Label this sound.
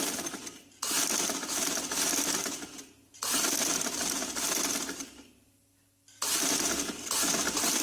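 sewing machine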